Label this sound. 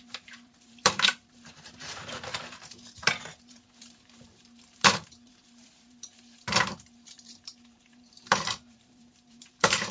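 dishes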